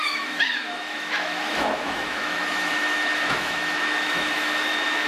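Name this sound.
electric motor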